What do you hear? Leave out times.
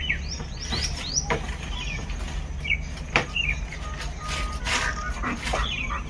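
A group of common mynas calling, a busy run of short chirps and whistles with sharp clicks mixed in, over a steady low hum.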